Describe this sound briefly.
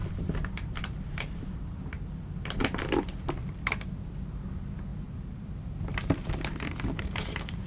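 Fragrance gift packaging being unwrapped by hand: paper or wrapping crinkling and tearing in several bursts, with small clicks and taps between pauses, over a faint steady low hum.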